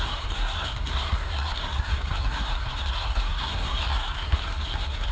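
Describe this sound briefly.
Motorcycle riding at steady road speed: engine running under wind rushing over the microphone, with a heavy low rumble from the wind and no change in pace.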